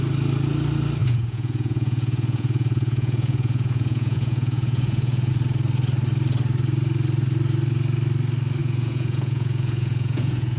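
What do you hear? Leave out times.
Small motor vehicle engine running steadily as it drives along.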